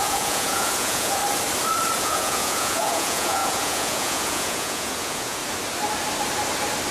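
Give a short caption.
Russian hounds giving tongue on a hare's trail out of sight.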